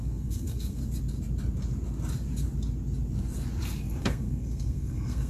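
Felt-tip markers, a black Sharpie permanent marker among them, scratching on paper in many short strokes as small circles are drawn and filled in, over a low steady hum.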